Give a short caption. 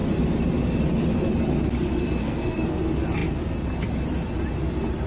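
Steady rumble with a high, even whine from a parked jet airliner's running engines or power unit, heard close by on the apron.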